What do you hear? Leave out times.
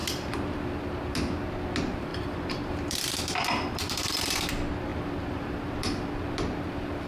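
Torque wrench with a 9/16 socket ratcheting bolts down on a pressure reducing regulator's spring chamber, set to 22 foot-pounds. Short bursts of ratchet clicking come first.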